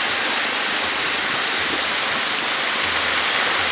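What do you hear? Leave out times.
Heavy surf: a steady, unbroken rush of breaking waves and churning water.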